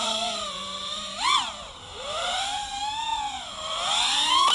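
An FPV quadcopter's motors and propellers whining, the pitch rising and falling with the throttle, as the crashed quad spins up and lifts off the dirt. There is a sharp burst just after a second, and the loudest, highest pass comes near the end.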